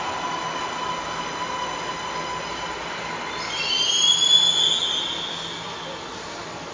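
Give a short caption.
Light-rail train pulling into an underground station and slowing: a steady rumble of wheels on rail and a whine that falls in pitch as it slows.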